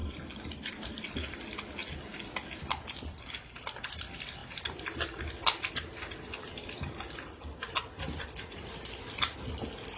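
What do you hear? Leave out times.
Husky and malamute puppies gnawing frozen raw chicken drumsticks, bone and all.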